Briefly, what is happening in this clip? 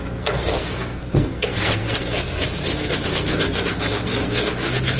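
Small bristle dauber brush scrubbing saddle soap lather into the leather upper of a black cap toe oxford, in quick, steady strokes.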